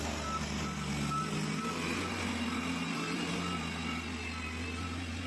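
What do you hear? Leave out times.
SDLG motor grader's diesel engine working under load, with evenly spaced beeps from a reversing alarm.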